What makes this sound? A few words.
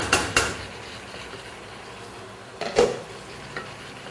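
stirring pot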